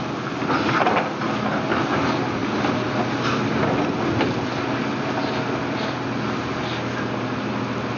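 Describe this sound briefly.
Hydraulic excavator running steadily while loading spoil and rubbish into an open steel rail wagon.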